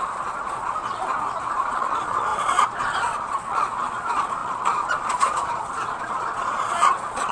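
A flock of caged chickens clucking: a steady, dense din of many birds together.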